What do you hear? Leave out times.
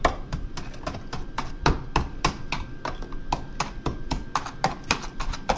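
A hand tool worked quickly at the rear seat bench mounting in the car's floor.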